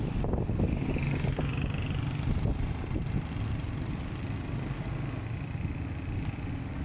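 Motorcycle engine running steadily with road noise while riding along a street, a continuous low rumble with a faint whine.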